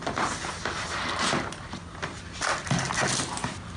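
A wooden chocolate gift box being handled and opened: a few soft wooden knocks and light rustles as the lid is worked loose and lifted off.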